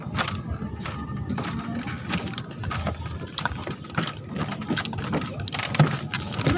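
Footsteps of people in flip-flops on a bamboo-slat footbridge: irregular clacks and knocks of the loose bamboo slats underfoot, several a second.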